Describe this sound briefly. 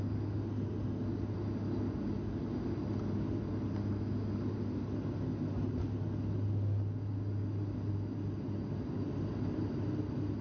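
Cabin noise of a Dash 8 Q400 turboprop at high power during takeoff and climb: a deep, steady propeller hum over a dense engine rumble.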